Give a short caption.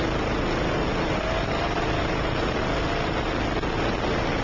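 9 hp kart engine running hard, heard loud and close, its pitch rising and falling several times as the kart accelerates and slows through the corners.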